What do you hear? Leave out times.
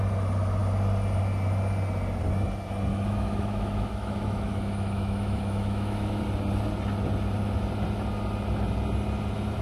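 Heavy excavator diesel engines running under working load.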